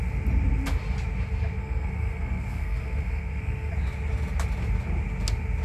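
Town shuttle bus's engine running as a steady low rumble with a faint hum, heard from inside the cabin as the bus pulls slowly away. A few faint clicks come through now and then.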